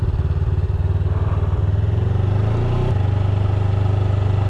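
Honda Rebel 500's parallel-twin engine running at low speed under the rider, a steady pulsing note whose pitch rises a little about two seconds in and steps up about three seconds in.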